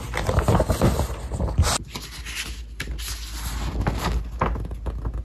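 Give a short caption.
Study materials being handled at a wooden desk: printed paper sheets rustling and being shuffled and laid down, with scattered small taps and clicks of items set on the desk.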